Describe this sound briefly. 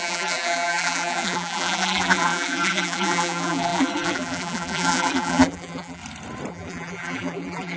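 Mud-bog truck engines run at high revs through a mud pit in two long loud runs, the pitch rising and falling as the throttle works. Quieter engine running comes before and between them.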